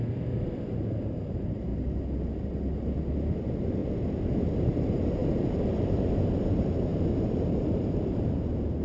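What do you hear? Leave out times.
A car driving on a winding mountain road, heard from a camera mounted on its hood.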